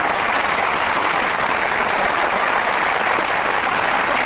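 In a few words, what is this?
audience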